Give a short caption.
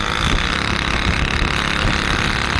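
Small motorcycle engines running at speed, mixed with heavy wind rumble on the microphone.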